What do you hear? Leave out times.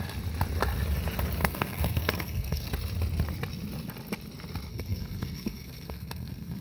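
Small plastic wheels of a child's three-wheeled kick scooter rolling along a concrete sidewalk.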